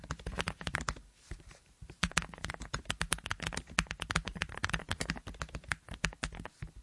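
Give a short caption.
Typing on a Lofree Edge ultra-thin keyboard: quick key clicks.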